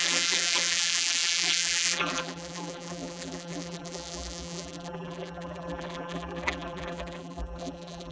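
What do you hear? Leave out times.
Steam locomotive venting steam.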